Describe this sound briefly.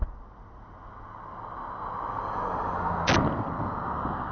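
Aerial fireworks shells bursting with sharp bangs.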